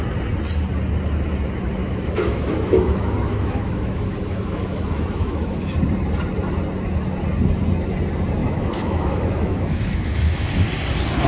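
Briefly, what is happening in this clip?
A heavy utility truck's engine running steadily at idle, a constant low rumble.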